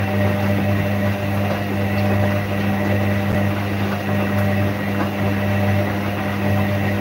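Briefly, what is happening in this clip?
Gorenje front-loading washing machine running with a steady hum, its overloaded drum turning a wet load of laundry.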